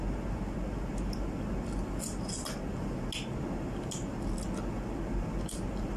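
A kitchen knife slicing through a peach held in the hand, then a few short, sharp clicks and smacks as the piece is eaten, over a steady low hum.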